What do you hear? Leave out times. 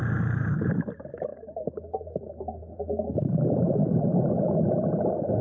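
Underwater sound of a diver in a river.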